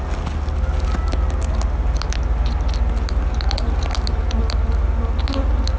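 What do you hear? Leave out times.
European hedgehog chewing dry cat kibble close to the microphone.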